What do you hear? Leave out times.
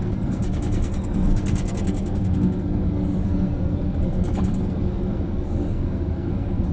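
Bus engine and tyre noise heard from inside the passenger cabin, a steady drone with low engine tones. Several brief hisses cut through it.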